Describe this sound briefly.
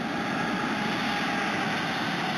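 Singapore Airlines Airbus A380's four Rolls-Royce Trent 900 turbofans on landing approach: a jet roar that grows louder.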